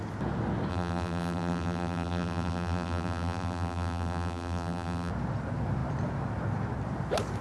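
Golf iron striking a ball off turf: one sharp crack near the end, over steady low outdoor background noise.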